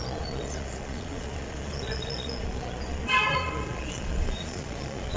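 Outdoor garden ambience with faint high bird chirps now and then. About three seconds in, a short, steady-pitched tone stands out briefly as the loudest sound.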